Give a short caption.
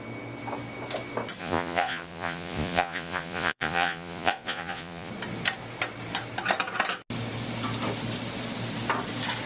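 Oil sizzling as breaded cutlets deep-fry in a large pot and food fries in a wok over a gas flame, with a metal utensil clattering and scraping against the pans. A steady low hum runs underneath.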